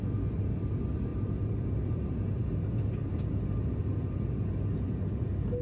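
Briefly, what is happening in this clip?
Airliner cabin noise in flight: a steady, loud drone of the engines and airflow with a deep hum underneath.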